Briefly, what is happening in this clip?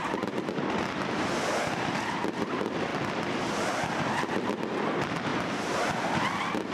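Dense fireworks barrage of continuous crackling and rapid bangs.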